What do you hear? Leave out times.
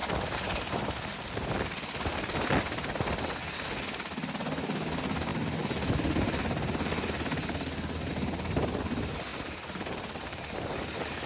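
UH-60 Black Hawk helicopters running: the rotor of one turning on the ramp, mixed with another flying off overhead.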